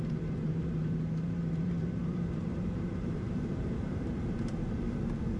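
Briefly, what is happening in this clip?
Boeing 737-800's CFM56-7B jet engines at taxi thrust, heard from inside the cabin as a steady rumble and hiss.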